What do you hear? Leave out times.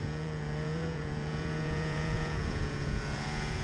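Polaris snowmobile's two-stroke engine pulling the sled through powder.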